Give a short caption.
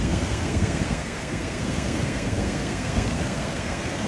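Wind buffeting the microphone.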